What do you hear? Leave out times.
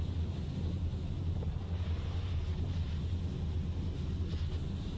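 Wind buffeting the microphone in a steady low rumble on a moving cruise ship, over the rushing wash of the sea along the hull.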